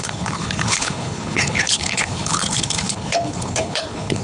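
Eggs being cracked open one after another over a pan: a quick, irregular run of sharp shell cracks and taps.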